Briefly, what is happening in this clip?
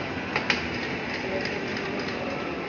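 Metal wire shopping trolley being pushed and rolling steadily over a hard floor.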